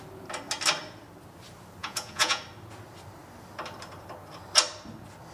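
A few short clicks and knocks of parts being handled at a car's rear axle while a brake-bracket template is fitted to the axle flange, the sharpest knock about four and a half seconds in.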